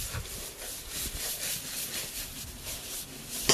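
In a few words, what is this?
grass rustling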